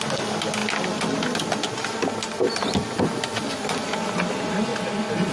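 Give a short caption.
Open-air crowd ambience: faint murmuring voices, scattered light clicks and a steady low buzz.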